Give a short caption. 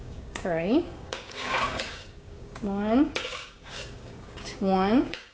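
Long-handled metal spoon scooping thick hot-process soap out of a slow cooker's stoneware crock into molds: scraping and clinking.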